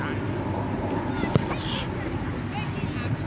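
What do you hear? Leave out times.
A football placekicked off a holder.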